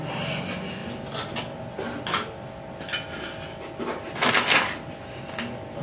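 A table knife scraping the cream off Oreo biscuits and tapping against a steel plate: irregular light scrapes and clicks, with a longer, louder scrape about four and a half seconds in.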